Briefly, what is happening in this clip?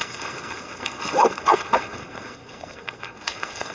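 A large hiking backpack being hoisted and shouldered.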